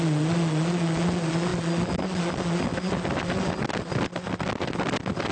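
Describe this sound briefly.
DJI Phantom quadcopter's motors and propellers humming steadily in flight, with wind rushing over the on-board microphone.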